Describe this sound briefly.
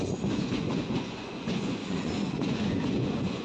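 Express train coach running along a station platform, heard from its open doorway: a steady rattle and clatter of the coach and its wheels on the rails.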